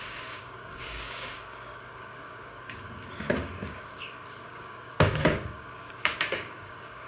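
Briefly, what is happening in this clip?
Cloth wiping across a wooden worktop.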